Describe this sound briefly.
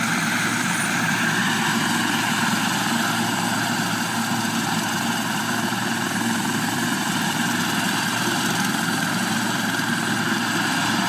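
Ambulance helicopter running on the ground with its rotors turning: a steady turbine whine over the rotor noise.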